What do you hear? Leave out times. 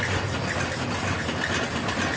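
Homemade Stirling engine running steadily, its pistons, crank and flywheel making an even, fast repeating mechanical beat.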